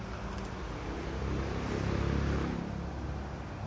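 A motor vehicle engine running, growing louder to a peak a little past two seconds in and then fading as it passes by.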